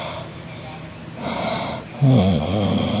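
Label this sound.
breathing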